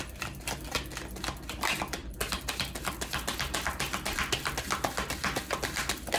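A deck of round tarot cards being shuffled by hand: light card clicks and flicks, sparse at first, then a rapid run of many clicks a second from about two and a half seconds in until near the end.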